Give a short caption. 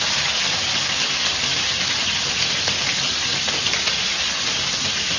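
Raw lamb pieces sizzling as they fry in hot oil in a steel wok.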